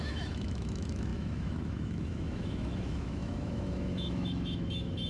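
A procession of motorcycles, heavy cruisers among them, riding past at low speed, their engines running in a loud, steady drone.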